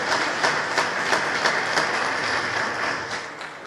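Audience applauding: many people clapping together, dying away near the end.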